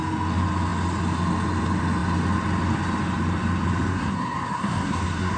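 Kubota DC-93 combine harvester's diesel engine running steadily as the machine crawls on its mud-caked tracks through a muddy rice paddy, with a steady high whine over the engine sound.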